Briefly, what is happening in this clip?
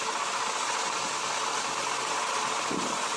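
Steady, even hiss of background noise.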